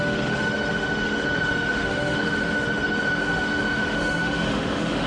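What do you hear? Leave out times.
Spindle of a Doosan DBC130II CNC horizontal boring mill running with a high steady whine over a steady low machine hum.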